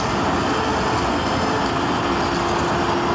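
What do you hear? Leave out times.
Steady road traffic: lorries and motorbikes passing on a busy road, a continuous rumble of engines and tyres.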